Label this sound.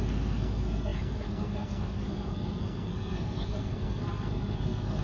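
bus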